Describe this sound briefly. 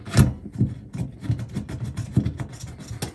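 Sheet-metal access covers of a gas furnace being handled and fitted back on: irregular knocks and clunks with scraping and rubbing between them, and a couple of short pauses.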